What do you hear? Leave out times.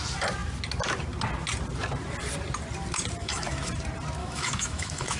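Bicycle being handled and wheeled over a leaf-strewn forest path: irregular metallic clicks and rattles, a few of them sharper and louder, over a low rumble.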